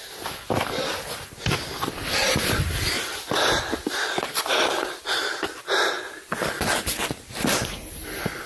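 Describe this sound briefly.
A person breathing heavily, winded from climbing over rocks, with footsteps scraping and crunching on rock and snow throughout.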